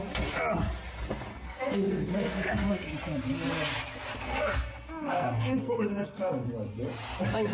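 Indistinct men's voices, mumbled talk and effortful sounds, with scraping and rubbing of caving suits against rock as a caver squeezes through a narrow passage.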